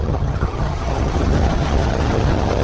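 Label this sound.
surf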